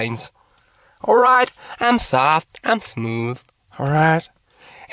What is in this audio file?
Speech > Solo speech
Surfer dude - kit - Flirty (kit) 1
Subject : Recording my friend going by OMAT in his van, for a Surfer like voice pack. Date YMD : 2025 August 06 Location : At “Vue de tout Albi” in a van, Albi 81000 Tarn Occitanie France. Shure SM57 with a A2WS windshield. Weather : Sunny and hot, a little windy. Processing : Trimmed, some gain adjustment, tried not to mess too much with it recording to recording. Done in Audacity. Some fade in/out if a one-shot. Notes : Tips : Script : "Hey baby girl… you just bring the whole vibe up a notch, y’know?" "You’re like… sunshine, not gonna lie." "You got eyes like the ocean, and I get lost in 'em." "Wanna go watch the sunset or just vibe next to it together?" "You walk in, and it’s like the playlist just hits better."